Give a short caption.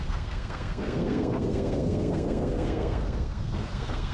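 Skis turning through soft spring slush.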